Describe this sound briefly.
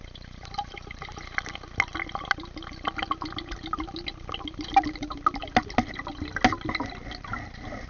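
Muffled underwater water sounds picked up by an action camera submerged in a pool, with many scattered clicks and knocks.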